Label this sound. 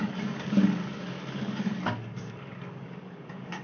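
sewing machine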